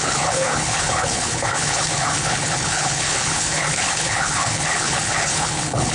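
Diced onion sizzling in oil in a nonstick frying pan while a wooden spatula stirs and scrapes it in a repeating rhythm, with a sharp knock near the end.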